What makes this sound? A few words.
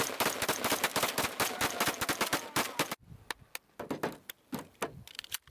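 pistol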